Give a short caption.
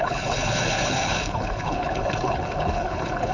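Scuba regulator breathing underwater.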